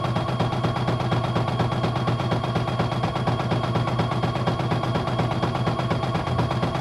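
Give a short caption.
CNY E900 portable computerized embroidery machine stitching a design: fast, even needle clatter with a steady high whine over it.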